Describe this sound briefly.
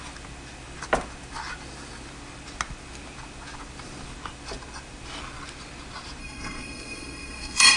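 Small tin-can key being worked on the pull tab of an old ration tin: faint scraping and light clicks.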